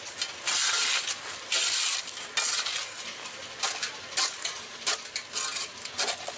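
A steel shovel scraping and digging into gravel ground, a series of gritty scrapes with small clinks of stones.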